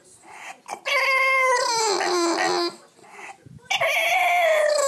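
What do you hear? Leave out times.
English Bulldog puppy whining in two long, drawn-out calls, the first sliding down in pitch. It is begging to be let up onto the bed.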